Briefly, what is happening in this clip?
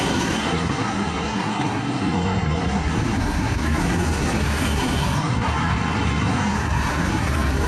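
City street traffic noise.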